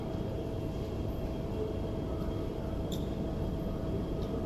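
Steady low rumble of an underground metro platform, with a constant electrical hum running through it and a few faint clicks.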